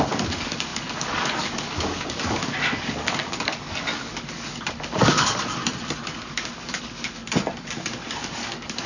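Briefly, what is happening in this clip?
Small dogs moving about a pen: claws scuffling on a plastic sheet and a plastic tray, and cardboard pieces rustling and knocking.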